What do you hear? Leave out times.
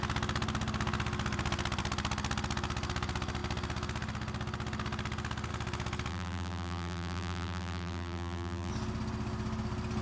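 Old tractor engine running steadily while pulling a ridger through a field, heard from the operator's seat right beside the vertical exhaust pipe.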